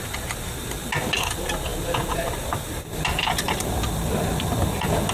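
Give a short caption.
Scattered light metallic clicks and taps of a small screw, screwdriver and sheet-metal cover plate being fitted by hand.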